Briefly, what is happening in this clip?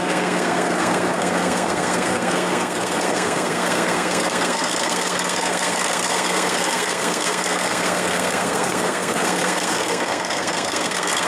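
Old tractor-driven forage harvester running at steady speed: engine and machinery make a continuous mechanical drone with a constant hum. The drone eases off slightly a couple of times.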